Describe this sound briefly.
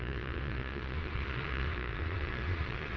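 Airbus A320 jet airliner rolling out along the runway after touchdown.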